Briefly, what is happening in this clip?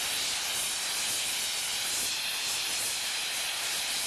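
New Zealand Railways JA-class 4-8-2 steam locomotive's safety valves blowing off, a steady loud hiss of escaping steam. The boiler is at full working pressure.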